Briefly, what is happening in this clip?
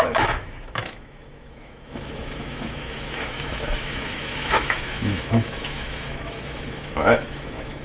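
Meat and broccoli filling sizzling in a skillet, a steady frying hiss.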